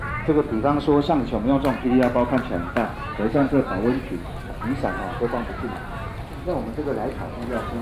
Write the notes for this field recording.
Night Market, Sony PCM D50 + Soundman OKM II